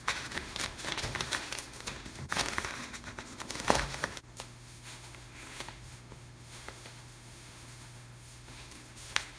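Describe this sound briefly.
Newspaper pages crinkling and rustling in irregular bursts as a kitten paws at them and burrows among them.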